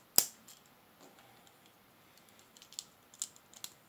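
LEGO plastic bricks clicking as they are pressed and fitted together by hand: one sharp click about half a second in, then a few lighter clicks near the end.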